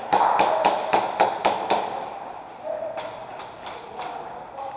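Airsoft guns firing during an indoor game: a quick string of sharp cracks, about four a second for the first two seconds, then scattered single shots.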